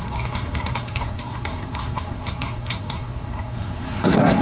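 Light, irregular metal clicks of a brass temperature sensor being spun by hand into an engine cylinder head, then near the end a loud metallic clatter with a brief ring as a spanner is taken up.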